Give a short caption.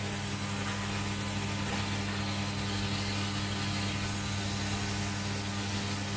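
Vibratory sorting bowl feeders on an automatic micro pump assembly machine running with a steady, even hum, and a constant hiss above it.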